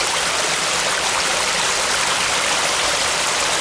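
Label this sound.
stream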